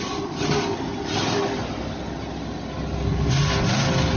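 A car engine running and revving in short bursts, loudest a little past halfway.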